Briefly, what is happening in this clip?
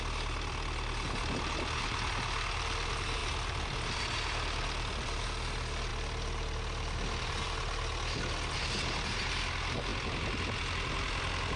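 1958 Massey Ferguson 35's 2.5-litre three-cylinder diesel engine running steadily under load as the tractor pulls a two-furrow mounted plough through the soil.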